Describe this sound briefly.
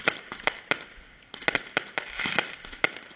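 Consumer firework cakes and a ground fountain going off together: a dense, continuous crackle of rapid pops and bangs over sizzling sparks.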